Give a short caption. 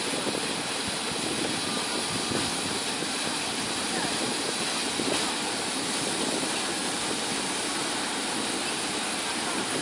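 Boat engines running steadily, heard as an even noise with no clear pitch.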